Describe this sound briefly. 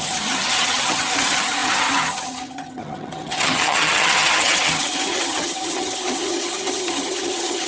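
A stream of metal coins pouring and clinking into a metal box already heaped with coins.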